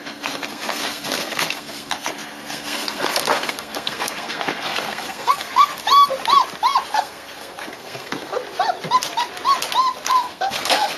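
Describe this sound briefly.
Young German shepherd puppies squeaking and whimpering.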